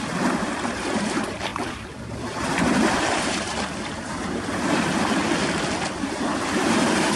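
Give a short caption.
Sea waves breaking and washing on the shore.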